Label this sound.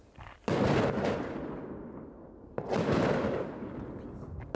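firework battery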